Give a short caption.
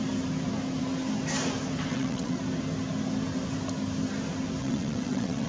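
A loud, steady machine drone with a constant low hum.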